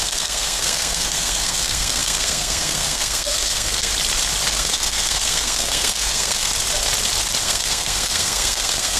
Old watertower after a rain. It leaks water from above... One day it will surely fall down and hopefully I will not stay near recording..